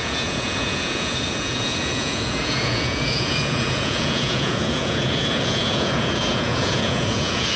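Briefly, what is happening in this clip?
Turbine engines of L-39 and L-29 racing jets at taxi power, a steady rumble under several high whines. The whines slide up and down in pitch as the jets roll past.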